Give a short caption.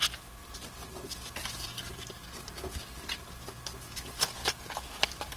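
A paper strip being folded and creased by hand: faint, scattered rustles and crisp little clicks as fingers handle the paper and press along the folds.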